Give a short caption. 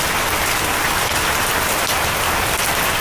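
Heavy rain falling steadily: a dense, even hiss with many sharp individual drops ticking on a surface.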